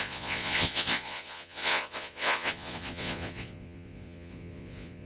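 Foil trading-card pack wrapper crinkling and tearing as it is ripped open by hand: a dense run of crackles that stops about three and a half seconds in.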